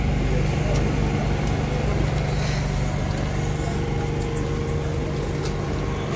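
A steady low engine hum running evenly throughout, with a few faint clicks now and then.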